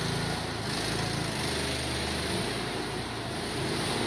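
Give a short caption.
Engine of a Diggit SCL 850 mini stand-on track loader running steadily as the machine is driven and turned on its rubber tracks, with a few brief knocks and small swells in engine speed.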